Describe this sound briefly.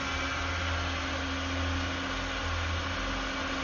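Daewoo Puma 2500LM CNC turn-mill centre running with a steady hum.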